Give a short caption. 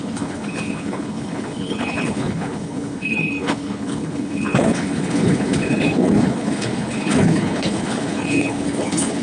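Inside a C751B MRT train car.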